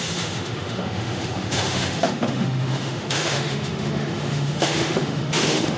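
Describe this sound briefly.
Liquid plaster slurry sloshing in a plastic drum as it is worked by hand, about six short splashy swishes, over a steady low motor hum.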